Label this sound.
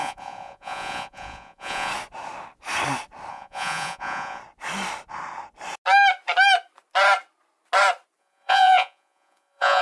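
waterfowl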